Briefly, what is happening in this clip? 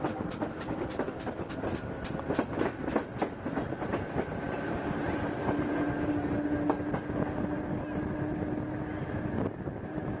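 CP 2000 series electric multiple unit heard from an open window while gathering speed: steady rolling noise with a faint motor whine rising slowly in pitch.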